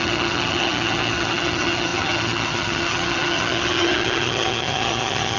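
Isuzu water tanker truck's water cannon pump running: a steady mechanical whine over the hiss of the spraying jet, the pitch edging up slightly about three and a half seconds in.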